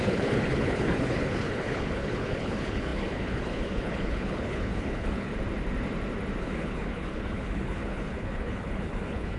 Neustadt-Nord, Cologne, Germany - trains at night
Köln, Schmalbeinstr. night ambience, trains of all sort pass here at night, but the cargo trains are most audible because of their low speed and squeaky brakes. it's the typical night sound in this area
(Sony PCM D50, DPA4060)